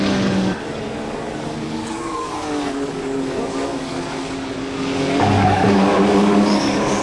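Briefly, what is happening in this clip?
Racing car engines at high speed, several cars passing one after another with their engine notes rising and falling in pitch as each goes by.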